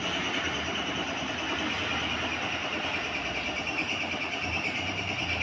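Yamaha Aerox scooter's single-cylinder engine idling steadily, with an even low hum.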